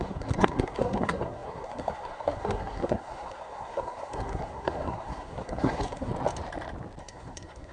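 Gravel crackling and popping under the tyres of a Zenith CH-701 light aircraft taxiing along a gravel road: many irregular sharp clicks over a low rumble.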